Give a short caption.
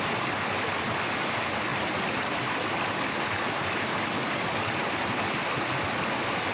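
Flowing stream water rushing steadily and evenly, with no breaks or changes.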